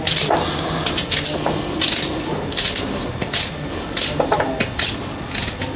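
Small knife cutting a raw potato held in the hand into little cubes, the pieces dropping onto a steel plate: faint, irregular crisp clicks, about two a second.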